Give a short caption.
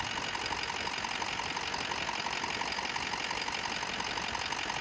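Pickup truck engine idling steadily with a regular clatter, heard with the hood open.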